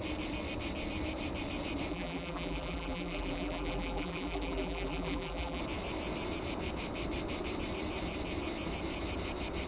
Lisbon, Portugal - Cicadas on summer
Cicadas near mid day, really loud, transit rumble and ocasional planes passing by. Recorded in XY stereo mode with a pair of cardioid oktava mics and a Tascam DR70.
Lisboa, Portugal